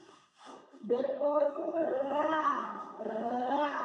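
A woman's voice sounding out long, drawn-out syllables with gliding pitch, starting about a second in after a quiet moment.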